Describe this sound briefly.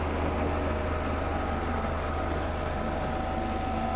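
Diesel engines of Caterpillar single-drum road rollers running steadily as the machines drive over the road base, with a deep, even hum underneath.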